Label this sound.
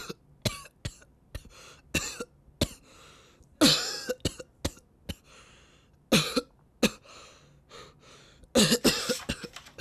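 cough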